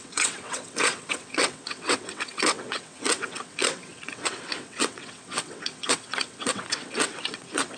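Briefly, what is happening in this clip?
Close-up chewing and crunching of crisp food.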